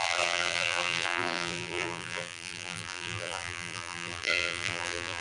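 Thin besan batter poured from a steel bowl into a pan of hot fried onions, splashing for about two seconds before it tails off. Then a steel ladle stirs the batter, with one sharp knock against the pan about four seconds in.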